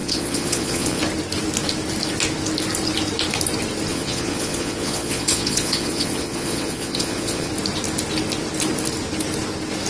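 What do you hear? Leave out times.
A litter of kittens eating wet cat food from plates: faint wet smacking and chewing, with many small scattered clicks, over a faint steady hum.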